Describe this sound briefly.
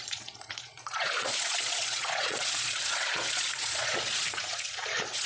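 Hydraulic ram pump built from 4-inch PVC pipe starting up.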